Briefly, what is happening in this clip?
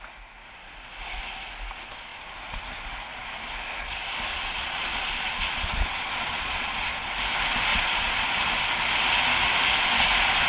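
Skis hissing and scraping over packed snow while skiing downhill, with wind rushing on the camera microphone.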